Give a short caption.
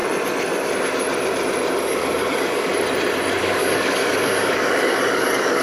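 G scale model diesel locomotives of a long freight train, the rear helper units, rolling past on track.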